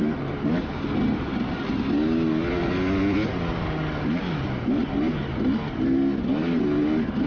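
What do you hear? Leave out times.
Husqvarna TX300 two-stroke dirt bike engine, heard from on the bike, revving hard and continuously.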